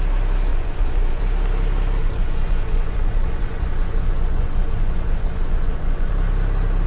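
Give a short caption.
Mack 12.0-litre six-cylinder diesel engine idling steadily, heard from inside the truck's cab.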